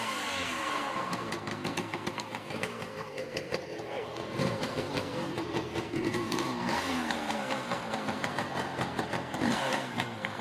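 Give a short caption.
Dirt bike engine running and revving, its pitch rising and falling over and over as the throttle is worked while the bike is ridden off.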